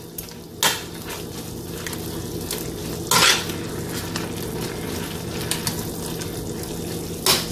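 A spoon scraping and knocking against a stainless steel pan as chicken pieces are stirred in their cooking liquid: one stroke about half a second in, another mid-way, and a quick run of several near the end, over a faint steady sizzle.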